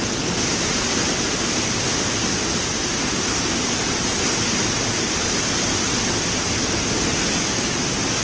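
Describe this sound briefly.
Cave waterfall: a steady, unbroken rush of falling water splashing into a pool.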